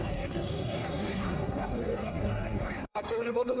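Crowd chatter in a busy open-air market, several voices talking at once over a low steady rumble. The sound drops out for a moment about three seconds in.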